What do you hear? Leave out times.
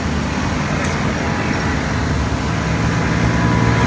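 Road traffic on an elevated highway.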